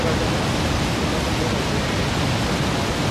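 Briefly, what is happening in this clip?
Steady, unbroken rush of the Horseshoe Falls at Niagara, a huge volume of water pouring over the brink and crashing below; the sound is heaviest in the low end.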